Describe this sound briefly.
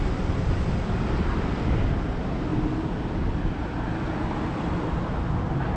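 Street traffic.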